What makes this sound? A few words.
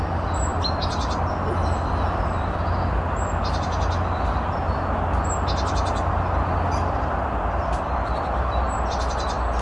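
birds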